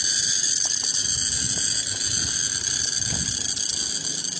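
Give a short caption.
Cicadas singing in a loud, steady, high-pitched drone.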